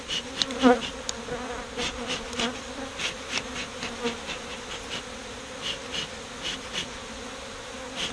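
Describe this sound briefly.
Honey bees buzzing in a steady hum around a screened wooden box crowded with bees, with scattered clicks as the box is handled.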